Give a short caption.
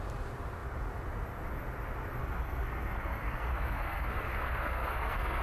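Passenger train approaching on the tracks: a low rumble with a rushing noise that builds steadily louder as it nears.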